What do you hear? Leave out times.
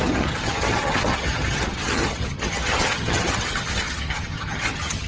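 Plastic Ziploc bag crinkling and rustling as it is handled and crumpled in gloved hands.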